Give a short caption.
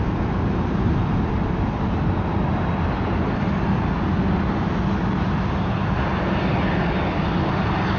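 Jet airliner engines running, a steady roar that grows gradually louder.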